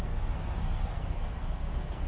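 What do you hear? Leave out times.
Semi-truck's diesel engine and road noise heard from inside the cab while driving: a steady low rumble.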